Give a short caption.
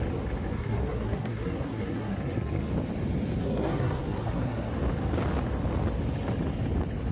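Vintage Vespa scooter's two-stroke single-cylinder engine running steadily under way, with wind buffeting the microphone. A few brief surges stand out in the later part.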